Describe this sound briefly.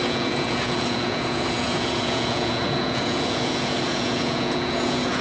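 PVC foamed board extrusion line running: a steady industrial drone of drive motors and blowers, with a low hum and a steady high whine.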